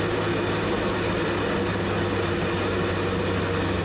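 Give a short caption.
Race car's engine heard from inside the cockpit, holding steady moderate revs while cruising under the safety car, with road and wind noise beneath.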